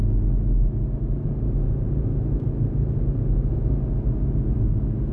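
Kia Picanto 1.1 driving, heard from inside the cabin: the small four-cylinder petrol engine running under a steady low road rumble. A low engine tone fades right at the start, and a slightly higher one comes in near the end.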